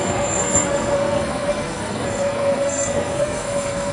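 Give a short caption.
Heavy Scania tractor-trailer trucks, each hauling a dismantled excavator section, running toward the camera, their diesel engines and tyres making a loud continuous noise.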